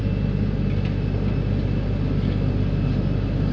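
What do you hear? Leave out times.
LS MT342 compact tractor's diesel engine running steadily as it drags a box blade through rutted dirt.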